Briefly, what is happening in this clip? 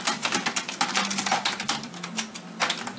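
Fast typing on a computer keyboard.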